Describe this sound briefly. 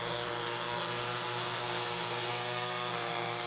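Gasoline string trimmer running steadily at high throttle, its spinning line edging grass along a concrete sidewalk.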